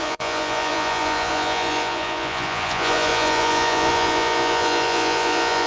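Hockey arena goal horn blaring after a home-team goal, in two long blasts with a break of about a second between them, over crowd cheering.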